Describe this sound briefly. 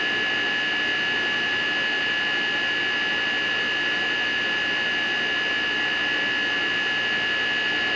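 Steady, unchanging hum with a few constant high whining tones over a faint hiss, holding the same level throughout.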